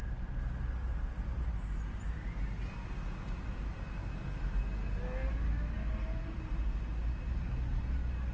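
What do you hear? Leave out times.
Car driving on a city street.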